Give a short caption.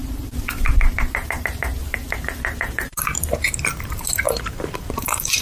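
Close-miked ASMR eating sounds: crisp wafer rolls and sweets being bitten, crunched and chewed, in a run of short clips.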